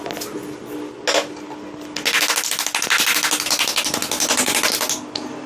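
Hands slapping a thick rolled-out roti of wheat-flour dough back and forth between the palms: a fast run of flat slaps lasting about three seconds, after a single knock about a second in.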